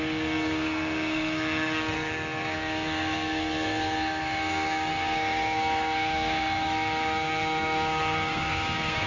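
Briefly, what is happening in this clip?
CNC machine's spindle spinning a bulbous 'pineapple' cutter and machining the back of a willow cricket bat, a steady whine over the noise of the cut.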